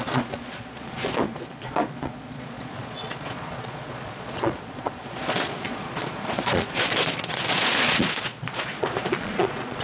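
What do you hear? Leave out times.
Handling noise of rack-mount audio units being fitted into a metal-edged flight case: irregular clicks and knocks as the units bump the case and rack rails.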